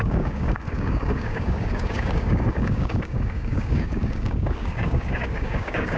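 Wind buffeting an action camera's microphone while a Scott Spark RC mountain bike rides over a rough trail, with steady tyre rumble and frequent clicks and rattles from the bike.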